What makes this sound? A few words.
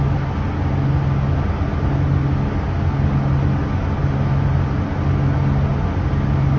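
ship engine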